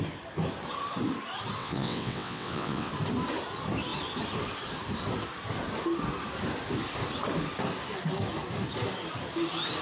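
1/10-scale electric stadium trucks with 21.5-turn brushless motors racing on an indoor carpet track: motors whining up and down in pitch as they accelerate and brake, with tires on the carpet and several sharp clacks of trucks landing or hitting the boards.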